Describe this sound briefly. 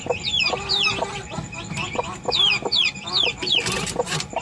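Newly hatched chick peeping rapidly and almost without pause, each peep a short high falling whistle, while the broody hen on the eggs clucks softly and low.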